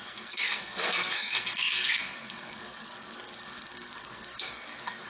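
A spoon scraping and scooping shredded machaca in a stainless-steel pan, a quick run of scrapes lasting about a second and a half, then a sharp clink near the end and a smaller one just after.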